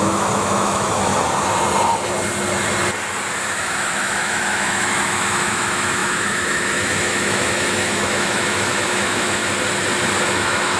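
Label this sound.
vacuum cleaner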